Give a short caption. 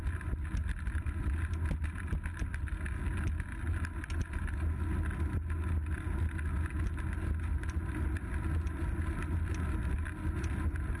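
Steady, loud wind buffeting and low road rumble from a bicycle in motion, heard through a seat-post-mounted GoPro Hero 2 in its housing.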